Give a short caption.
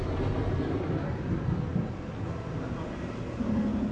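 A deep, steady rumble of an ambient soundscape.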